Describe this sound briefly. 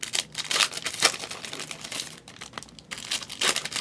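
Foil packs of Prizm football trading cards being torn open and their wrappers crinkled.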